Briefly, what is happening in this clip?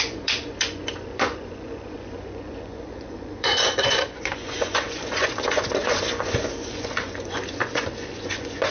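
A metal spoon taps a few times against a plastic mixing bowl. After a short pause it scrapes and stirs continuously through a thick mayonnaise-bound ham salad, with scattered clicks of the spoon on the bowl's side.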